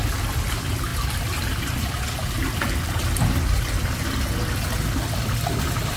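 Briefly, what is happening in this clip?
Water trickling and splashing steadily into a garden koi pond, faint, over a low rumble.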